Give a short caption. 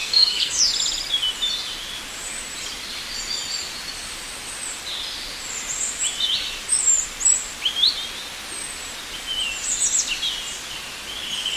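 Small birds chirping and twittering, with many short high calls, often several at once, coming irregularly over a faint steady hiss.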